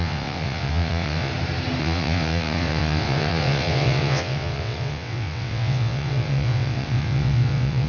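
Steady low engine hum with a rushing hiss, and one sharp click about four and a half seconds in.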